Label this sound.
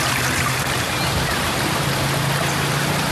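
stream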